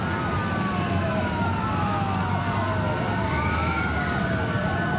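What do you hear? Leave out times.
Emergency vehicle sirens wailing, several at once, their pitches rising and falling out of step with one another over a low steady rumble.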